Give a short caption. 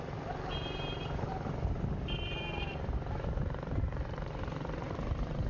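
Several small step-through motorcycles puttering past at parade pace.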